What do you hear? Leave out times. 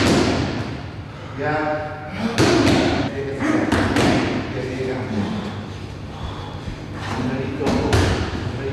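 Punches landing on leather focus mitts.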